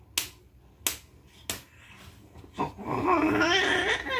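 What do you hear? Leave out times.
Snap fasteners on a baby's sleepsuit popping open, four sharp clicks.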